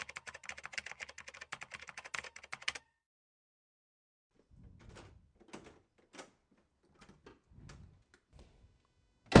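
Rapid clicking for about three seconds, then a pause and a few soft clicks and rustles. About nine and a half seconds in, a heavy wooden front door of a flat shuts with a loud thud.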